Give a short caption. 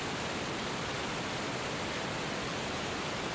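Steady rush of wind noise over the microphone of a camera mounted outside, under the belly of a Cessna 205 moving fast on the runway.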